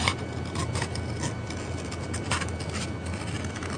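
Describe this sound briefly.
Metal scissors snipping through thin paper in short, irregular cuts while cutting out small ovals.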